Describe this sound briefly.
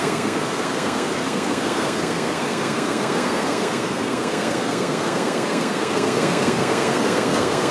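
River rapids rushing over rocks.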